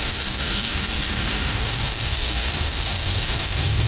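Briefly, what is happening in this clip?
A steady, noisy drone with a deep rumble underneath and hiss on top.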